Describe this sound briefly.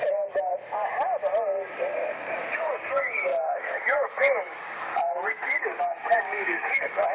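A man's voice received over the radio on the 10-meter band, playing from the transceiver's speaker: thin, narrow-band single-sideband voice audio with no deep or high tones.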